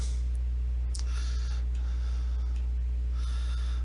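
A single computer-mouse click about a second in, over a steady low hum, with soft breaths into the microphone.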